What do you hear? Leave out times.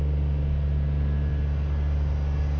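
Kubota BX25 subcompact tractor's three-cylinder diesel engine running steadily while the tractor moves, its pitch shifting slightly a couple of times.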